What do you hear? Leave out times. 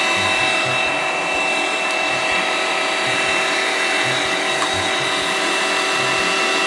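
Electric meat grinder's motor running with a steady whine under load as it grinds pink slime and pushes it out through the plate.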